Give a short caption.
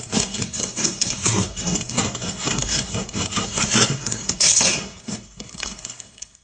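A bread knife sawing through the crisp crust of a freshly baked sourdough loaf.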